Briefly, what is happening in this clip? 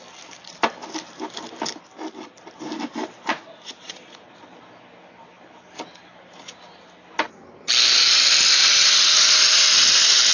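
Handheld angle grinder with a sanding disc grinding down a translucent pink hammer head.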